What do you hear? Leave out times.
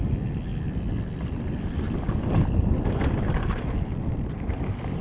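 Wind rushing over the microphone and knobby tyres rolling on a dirt trail as a mountain bike descends at speed.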